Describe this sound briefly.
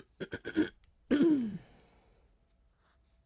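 A person's short wordless vocal sounds: a quick run of clipped pulses.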